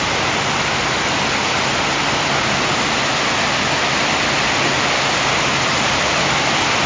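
Heavy rain pouring steadily onto a flooded paved yard: a loud, even hiss with no letup.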